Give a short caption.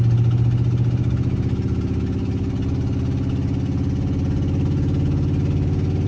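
The engine and exhaust of an old Dodge police car, heard from inside the cabin as it accelerates under an automatic transmission.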